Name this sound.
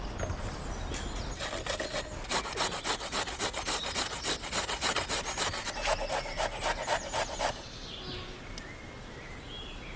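grater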